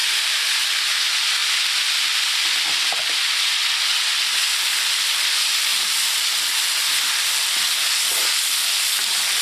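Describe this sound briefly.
Ground chili paste frying in hot oil.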